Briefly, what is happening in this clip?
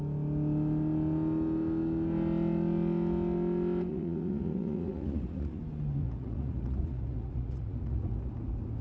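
Honda Prelude's G23 four-cylinder engine (F23 block, H22 head), heard from inside the cabin.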